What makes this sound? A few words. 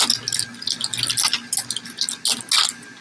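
plastic bag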